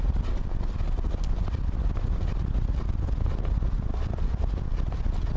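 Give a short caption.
Hoofbeats of harness-racing horses pulling sulkies at speed, a rapid clatter of many hooves over a loud, steady low rumble from the moving start car.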